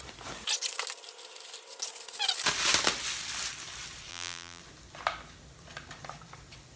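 Plastic bag crinkling and rustling in faint, irregular bursts as a scuba mask is unwrapped from it, loudest about two and a half seconds in.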